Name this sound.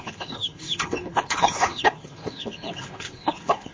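rooster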